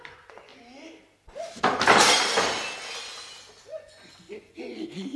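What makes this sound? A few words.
crash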